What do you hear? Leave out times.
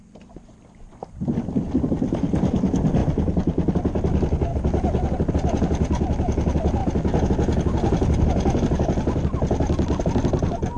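Continuous rough rumbling and scraping of the FeelFree Lure 13.5 kayak being hauled out over the boat ramp.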